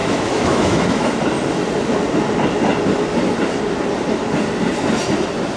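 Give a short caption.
Keisei electric commuter train pulling away and gathering speed.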